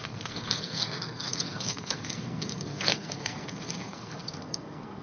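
A hedgehog rustling and scratching through dry leaves and garden undergrowth: an irregular crackling that stops about four and a half seconds in.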